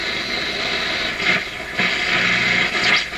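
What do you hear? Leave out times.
PYE 39HC valve shortwave receiver on the broadcast band putting out a hissy, crackling static with steady tones through its speaker, the 'funny tone thing' of a set that is not receiving properly.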